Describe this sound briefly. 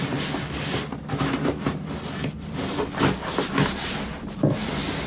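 Backpack being handled: fabric rustling and brushing, with zippers being worked and light clicks of hardware, in irregular bursts.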